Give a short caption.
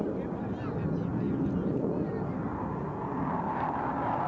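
Jet noise from a McDonnell Douglas F-15E Strike Eagle's twin engines as it makes a slow pass with gear and speedbrake out.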